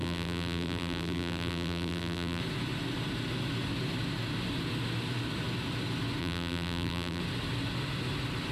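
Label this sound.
jet engine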